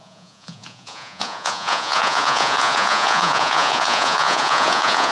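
Audience applauding: a few scattered claps about a second in, quickly building into steady, dense applause.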